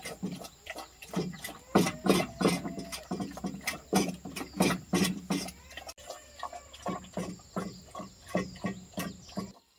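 Wild boar grunting in short, quick, irregular bursts, two or three a second, which cut off abruptly just before the end.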